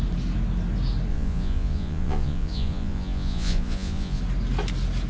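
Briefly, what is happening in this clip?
A steady low machine hum, with short chirps and light clicks scattered over it.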